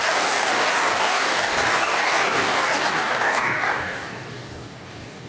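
Snooker arena audience applauding, the clapping dying away about three and a half seconds in.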